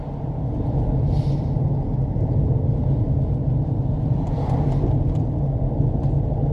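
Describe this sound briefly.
A car driving along a road: steady low engine and road rumble.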